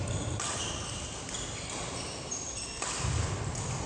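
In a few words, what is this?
badminton shuttlecock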